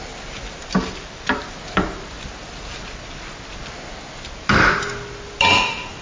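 A slotted spoon clicking and scraping against a skillet as rice is folded, then two loud knocks about a second apart near the end, each leaving a short metallic ring, as the spoon is rapped on the pan.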